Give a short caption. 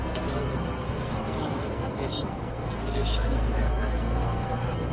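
Heavy goods vehicle's diesel engine and road noise as the lorry accelerates away from a roundabout.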